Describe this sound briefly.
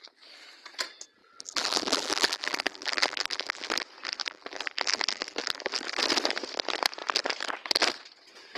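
Handling noise.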